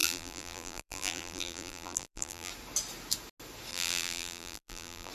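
Sheets of drawing paper handled on a tabletop: a few faint taps and ticks, and a soft brush of paper sliding about four seconds in.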